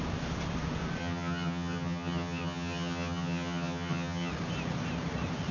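A steady low droning hum under an even hiss, with a run of faint, short high chirps in the middle.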